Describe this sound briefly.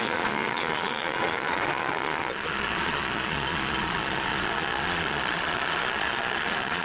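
Diesel engine of a Volvo fire engine running as the truck drives off, with voices in the background.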